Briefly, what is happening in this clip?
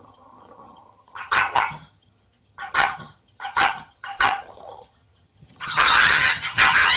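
A dog barking in quick runs of short, sharp barks, separated by quieter gaps.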